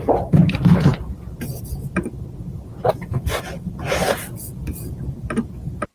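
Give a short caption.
Footsteps, knocks and handling bumps as a person walks up to a laptop and reaches for it.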